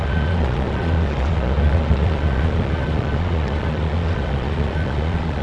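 Heavy truck engines running low and steady on the road, with a faint high beep repeating about one and a half times a second.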